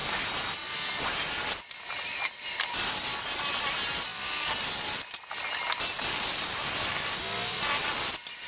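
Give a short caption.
Table saw ripping a thick hardwood board, the cutting noise broken by short dips.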